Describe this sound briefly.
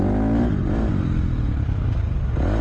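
KTM SX-F 350 four-stroke dirt bike engine under way, revving up and down as the rider works the throttle.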